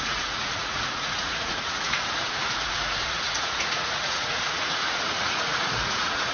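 Light rain falling steadily: a faint, even hiss with a few soft drop ticks.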